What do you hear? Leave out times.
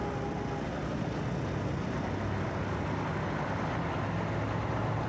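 Road traffic passing close by: the diesel engines of fuel tanker trucks running as they go past, mixed with motorcycles.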